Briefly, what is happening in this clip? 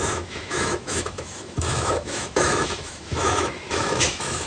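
Black marker pen drawing on craft paper: a faint run of short, scratchy strokes as the outline and segments of a lemon are drawn.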